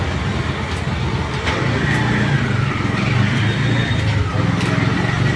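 Low, steady rumble of motor-vehicle traffic on the road, with a few light clicks over it.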